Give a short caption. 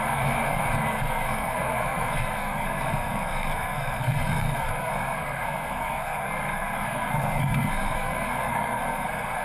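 Four-wheel-drive vehicle driving along a soft sand track, heard from its bonnet: steady engine and tyre noise, with a few brief jolts from bumps in the track.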